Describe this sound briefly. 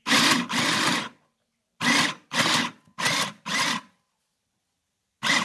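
Electric mini sewing machine running in short bursts.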